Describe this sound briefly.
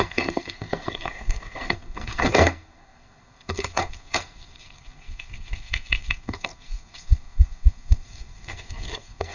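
Handling noise: gloved hands rustling, folding and stretching a nylon mesh headset pouch, with scattered soft taps and knocks against a cardboard box.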